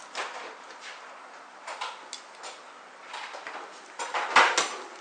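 Scattered small clicks, snips and rustles of haircutting tools being handled at the client's head, with two sharp clicks close together about four and a half seconds in.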